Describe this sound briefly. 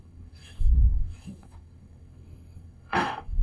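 Bench scraper scraping across a cutting board and knocking against a small glass bowl as minced onion is pushed in.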